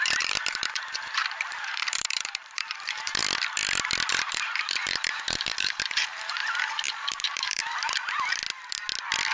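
Socket ratchet wrench clicking in quick runs with short pauses as it tightens nuts onto threaded rod clamping a stack of wooden boards.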